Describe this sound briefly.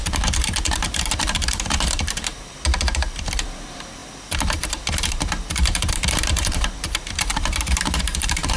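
Fast typing on a custom mechanical keyboard with Gateron Clear linear switches, PBT keycaps and a bent steel case.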